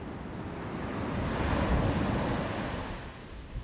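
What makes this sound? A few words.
ocean waves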